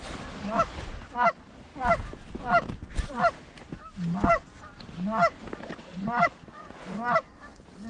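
Canada goose call blown by a hunter, working a flock of geese in the air: a steady run of loud, short honks, about one and a half a second, each falling in pitch and often followed by a lower note.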